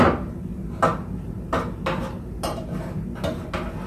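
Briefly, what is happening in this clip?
Cookware being handled at the stove: scattered knocks and clinks.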